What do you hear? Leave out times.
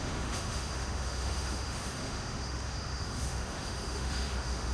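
A cricket chirping, short high chirps repeating at an even pace, over a steady low rumble.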